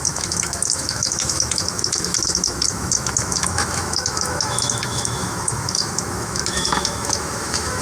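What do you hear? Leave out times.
Mustard seeds popping and crackling in hot oil in a kadai, over a steady sizzle.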